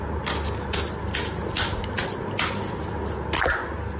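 A deck of oracle cards being shuffled by hand: sharp card clicks about two or three times a second. About three and a half seconds in there is a louder snap as a card flies out of the deck.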